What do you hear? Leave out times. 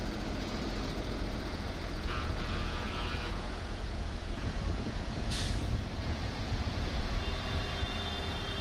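Large farm tractors' diesel engines running as they drive along a city street.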